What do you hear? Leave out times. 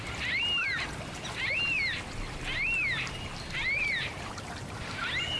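Wild birds calling in Australian bushland over a steady rushing background hiss.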